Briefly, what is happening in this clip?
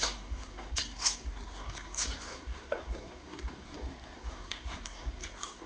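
Bites into fresh watermelon slices, crisp wet crunches at irregular intervals with chewing in between.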